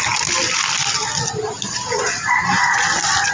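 Leaves and stems rustling and crackling as a hand works through dense foliage to pull plant cuttings, with the sharpest crackles about half a second in.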